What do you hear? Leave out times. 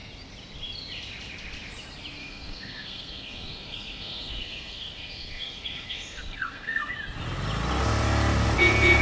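Birds chirping and singing.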